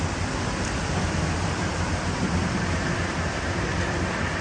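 Steady background noise: a low rumble under an even hiss, with no distinct events standing out.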